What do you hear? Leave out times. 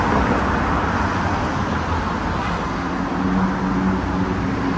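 Steady city street traffic: road vehicles running and passing.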